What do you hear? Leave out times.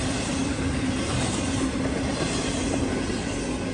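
Double-stack intermodal container train rolling past at speed: a steady rumble and rattle of wheels on the rails, with a constant low hum and occasional sharp clicks.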